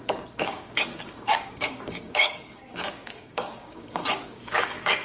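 Metal spoon stirring a wet chili sambal in a stone mortar, scraping and clinking against the stone in quick separate strokes, two or three a second.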